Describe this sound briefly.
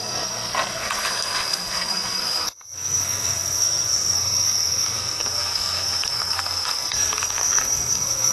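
Steady high-pitched chirring of insects.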